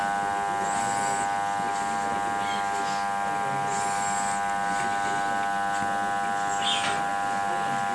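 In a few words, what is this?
dishwasher pump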